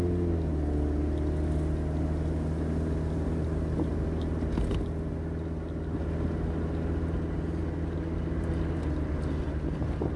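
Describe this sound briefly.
Car engine and road rumble heard from inside the cabin while driving.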